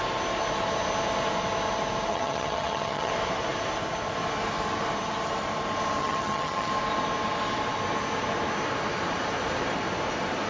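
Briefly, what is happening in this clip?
Kekeisen bed-type milling machine running with its spindle turning at about 1,100 rpm.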